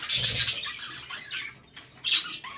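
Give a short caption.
A group of budgerigars calling continuously: a busy chatter of chirps and short, sharp squawks.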